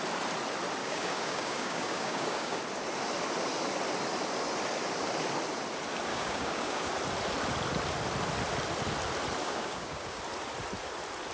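Shallow rocky mountain river rushing over stones in a riffle: a steady rush of flowing water.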